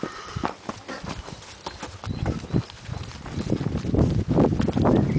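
Footsteps running on grass: irregular thuds that come faster and louder from about halfway, over a low rumble.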